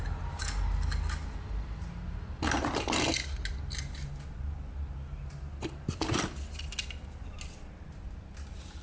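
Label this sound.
toy cars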